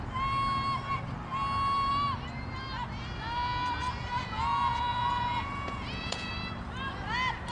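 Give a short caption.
High-pitched girls' voices calling and chanting drawn-out cheers, one call after another.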